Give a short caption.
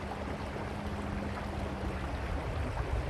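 Shallow river flowing over rocks: a steady rush of water.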